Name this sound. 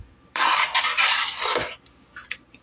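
stirring spoon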